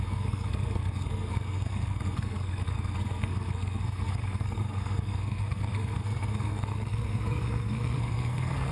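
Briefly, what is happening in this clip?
Sprint car's V8 engine heard onboard from the cockpit, running at a steady speed.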